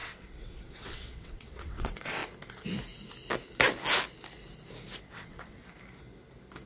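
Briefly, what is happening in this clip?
Zipper on a cotton fabric purse being pulled open and closed in several short zips.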